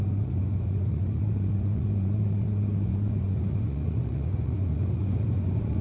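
Steady cabin drone of an ATR 72-600's Pratt & Whitney PW127M turboprop and six-bladed propeller climbing out after take-off, heard inside the cabin: a loud, even hum with a strong low propeller tone and its overtone.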